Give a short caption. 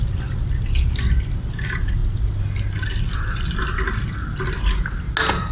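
Melted jaggery syrup pouring and trickling through a plastic tea strainer into a pan of batter, faint and uneven.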